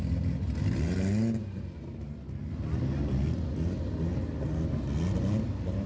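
Volkswagen Gol drag car's engine revving at the start line: one longer rise in pitch about half a second in, then a run of short, quick throttle blips that rise and fall.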